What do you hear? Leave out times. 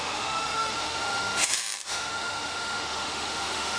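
Power tools running in short cut-together clips.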